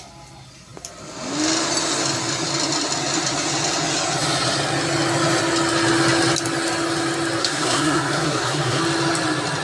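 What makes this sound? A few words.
forge blower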